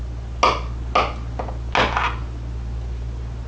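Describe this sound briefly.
Knife cutting down through a chilled layered dessert in a glass baking dish.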